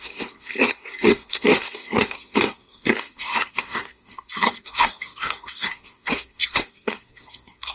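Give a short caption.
Shaved ice being chewed close up.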